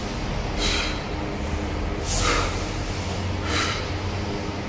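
Short, sharp exhalations, one with each fa jin pole-shaking strike, coming about once every second and a half, four times.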